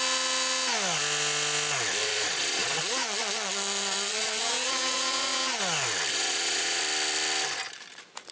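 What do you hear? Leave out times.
John Deere 2032R compact tractor's three-cylinder diesel running with a steady whine while it is driven around to warm up for an oil change.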